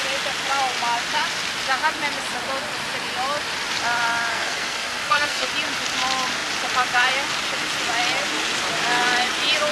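Plaza fountain jets splashing into their basin, a steady hiss of falling water, with voices talking over it at intervals.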